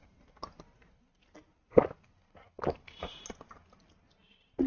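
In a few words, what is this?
drinking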